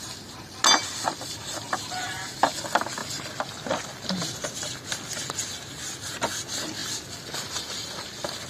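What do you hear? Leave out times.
Scattered light clinks and knocks of objects being handled.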